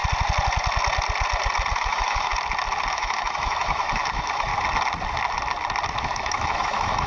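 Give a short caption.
Electric RC helicopter (Mikado Logo 800 Xtreme) spooling down after landing.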